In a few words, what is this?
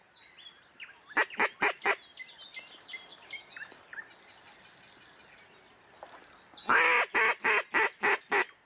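duck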